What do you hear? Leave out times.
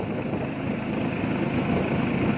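A small boat's engine running steadily at an even pitch as the boat travels through the water.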